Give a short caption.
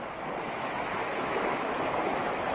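Sea waves washing over and breaking on shoreline rocks.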